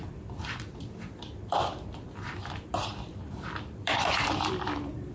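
A metal spoon stirring chopped raw cabbage, onion, capsicum and boiled corn in a plastic bowl: irregular crunchy rustles and scrapes, with one sharp clack about two seconds in and a louder spell of stirring a little after four seconds.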